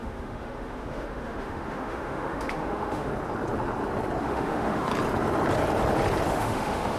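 A car driving past on wet pavement, its tyre hiss swelling to a peak about six seconds in and then fading.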